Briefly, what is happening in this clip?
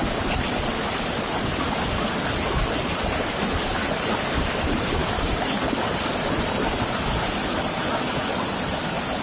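Mountain stream rushing over rocks in small cascades, a steady, even rush of white water.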